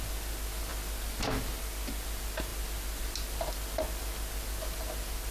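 Light clicks and taps of small plywood parts of a UGears mechanical model kit being handled and pressed together, scattered and irregular, the loudest about a second in. A steady low hum lies underneath.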